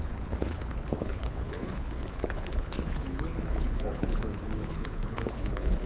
Stari trg, Ljubljana - raindrops on umbrella, walking downtown streets in Ljubljana
Ljubljana, Slovenia, 4 March 2015, ~18:00